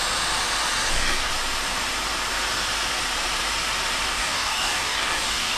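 Quick 861DW hot air rework station blowing a steady hiss of air at 100 litres a minute and 490 °C onto a surface-mount fuse to melt its solder for removal.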